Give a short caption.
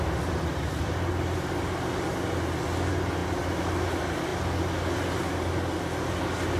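Cat 6015B hydraulic mining excavator's diesel engine running steadily with a deep hum as it digs and loads rock.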